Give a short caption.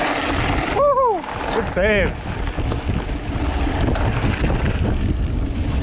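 Wind buffeting the microphone while a mountain bike's tyres roll over a gravel dirt road.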